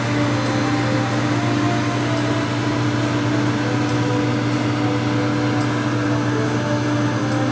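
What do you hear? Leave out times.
Vacuum cleaner running steadily, its motor humming under a rush of air through the nozzle.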